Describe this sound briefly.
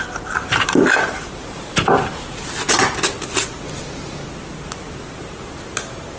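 Close-up paper handling: rustling and crinkling of paper scraps and stickers, broken by scattered sharp little taps and clicks.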